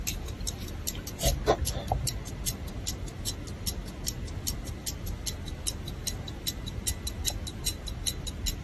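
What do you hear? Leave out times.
Detent chronometer escapement of an antique Jules Jürgensen pocket watch ticking faintly and steadily.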